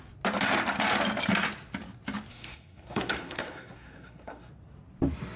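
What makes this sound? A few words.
sweeping, drawer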